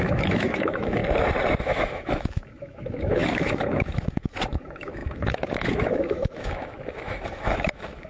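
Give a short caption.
Scuba diver breathing through a regulator underwater.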